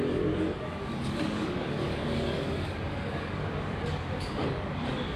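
A steady low rumble of background noise, with a few faint clicks over it.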